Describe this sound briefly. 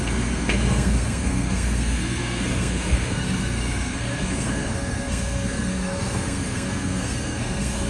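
Clausing Metosa C1340S gap-bed lathe running at 175 rpm.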